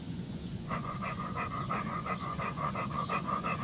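Vocal beatbox: a man making a fast, even, breathy rhythm with his mouth, starting about a second in. The churning water of hot tub jets runs underneath.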